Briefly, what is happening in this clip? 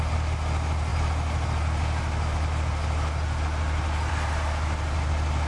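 Heavy lorry's diesel engine droning steadily at cruising speed.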